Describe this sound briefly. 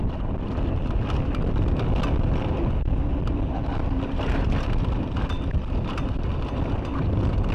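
Wind buffeting an action camera's microphone as a mountain bike is ridden over rough ground, with frequent irregular clatter and knocks from the bike and its tyres on stones.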